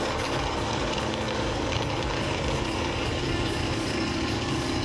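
Industrial metal-cutting band saw running, a steady mechanical drone with a constant hum under it.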